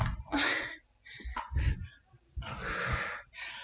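A woman's heavy, effortful breathing while working through a high-rep strength set: several short, breathy exhales and inhales in quick succession.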